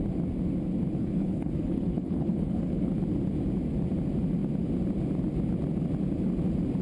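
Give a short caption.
BMW 320d Touring's four-cylinder turbodiesel engine pulling at track speed, heard inside the cabin together with road and wind noise.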